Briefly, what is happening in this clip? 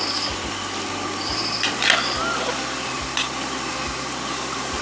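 A slotted steel spoon stirring boiling ash gourd pieces in an aluminium pot.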